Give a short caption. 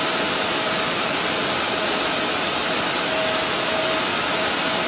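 Steady jet turbine running: an even rushing roar with a high whine over it and a faint tone that comes and goes.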